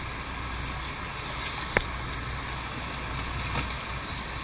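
Sportfishing boat under way: a steady low engine drone with water and wind noise, and one sharp click about two seconds in.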